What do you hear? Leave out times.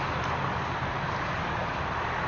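An engine running steadily, with a constant rush of noise and no change in level.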